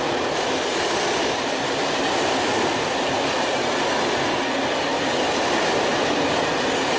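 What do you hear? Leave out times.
An electric-hauled passenger train of Corail coaches passing at speed: a loud, steady rush of wheels on rail.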